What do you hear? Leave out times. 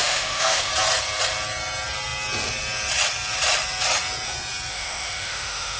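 Small handheld electric trimmer buzzing steadily while cutting moustache hair, its level wavering as the head is pressed against the lip.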